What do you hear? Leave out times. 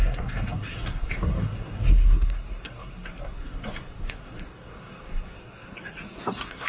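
Water lapping and splashing against a small fishing boat's hull.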